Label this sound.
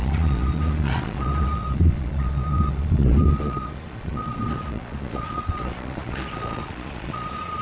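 reversing alarm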